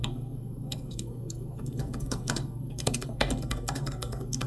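Typing on a computer keyboard: an irregular run of keystrokes over a steady low hum.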